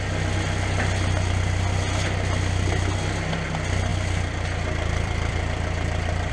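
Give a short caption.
Diesel engine and exhaust of a site dumper running steadily as it drives with a skip load of soil, a loud low engine note throughout.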